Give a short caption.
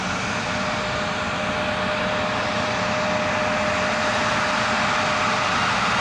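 Jet airliner engines running with a steady whine, growing gradually louder; the aircraft is a Fuji Dream Airlines Embraer regional jet with turbofan engines, before its departure.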